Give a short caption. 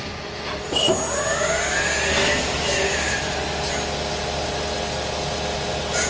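Miyano BNA-42MSY CNC lathe machining a steel part.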